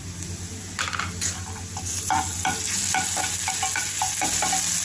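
Chopped onions, curry leaves and whole spices sizzling in hot oil in a metal pan. A steel spoon stirs them, scraping and knocking against the pan about twice a second.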